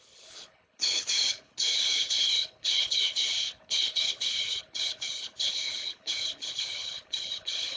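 High-pitched beeping alarm, pulsing on and off about twice a second, loud at first and slowly getting quieter.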